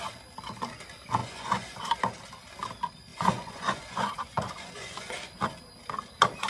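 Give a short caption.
A tin of sweetened condensed milk being cut open with a large kitchen knife: irregular metallic clicks, taps and short squeaks as the blade is worked into and around the tin lid.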